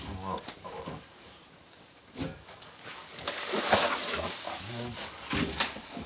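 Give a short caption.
Someone rummaging through boxes.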